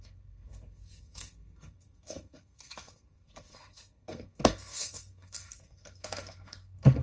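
Plastic G Fuel powder tub and lid being handled: a run of light clicks and rustles, with two louder knocks, one about halfway through and one near the end.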